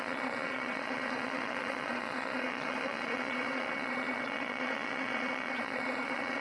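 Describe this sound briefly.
Mi-8MTV-1 helicopter in flight, heard from inside: a loud, unbroken drone of turbines, gearbox and rotor, with a strong steady low hum and a fainter high whine over a dense rushing noise.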